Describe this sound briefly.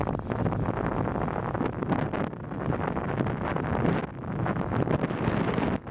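Wind buffeting the microphone, loud and uneven, over the steady rumble of a car driving along an asphalt road.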